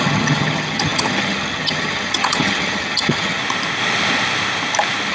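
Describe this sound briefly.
Scattered light clicks and taps of a metal loom hook against the plastic pegs of a Rainbow Loom as rubber bands are looped up, irregularly spaced, over a faint steady hiss.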